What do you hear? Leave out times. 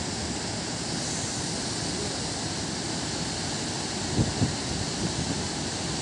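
Waterfall: a steady, even rush of falling water.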